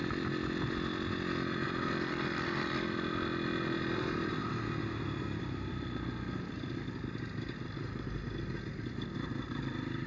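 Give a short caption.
A 160cc pit bike's single-cylinder four-stroke engine heard from on board the bike while racing.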